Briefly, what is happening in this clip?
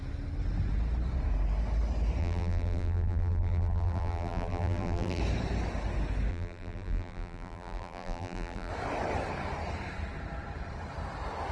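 Steady road-vehicle noise.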